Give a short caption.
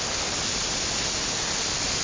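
Homemade gas turbine, built around a Holset turbocharger, running steadily at idle of about 26,000 rpm: a continuous rushing roar of air and combustion at the compressor intake.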